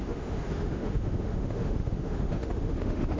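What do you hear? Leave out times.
Steady rush of wind on the microphone of a camera mounted on a flying hang glider's control frame.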